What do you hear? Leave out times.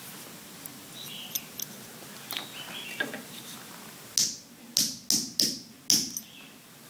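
Metal cap and wire cage of a champagne cork being worked by hand with a thin metal tool: faint scrapes.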